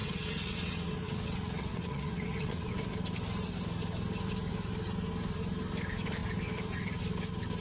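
Pressure washer running steadily, its pump's pulsing hum under the hiss of the high-pressure water jet.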